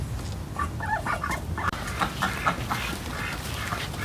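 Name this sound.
duck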